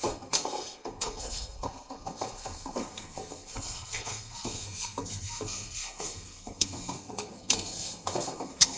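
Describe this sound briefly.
A metal spatula scraping and stirring thick masala paste around a metal kadhai.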